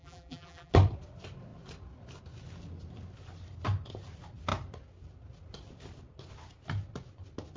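Hands kneading and smoothing oiled bhatura dough in a steel bowl: soft squishing and rubbing, broken by several dull thumps as the dough is pressed and turned against the bowl, the loudest about half a second in.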